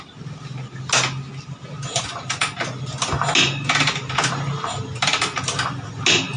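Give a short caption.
Kawasaki Barako III 175's fuel-injected single-cylinder four-stroke engine being kick-started cold: a few faint clicks and taps.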